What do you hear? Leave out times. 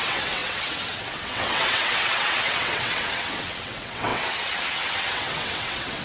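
Metre-gauge steam locomotive blowing off steam.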